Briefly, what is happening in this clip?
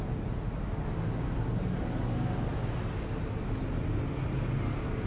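Steady street traffic noise: a constant low rumble of passing road vehicles, motorcycles among them, with a few faint clicks.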